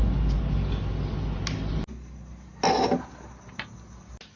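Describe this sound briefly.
Steady low rumble under hands handling small plastic and paper packaging.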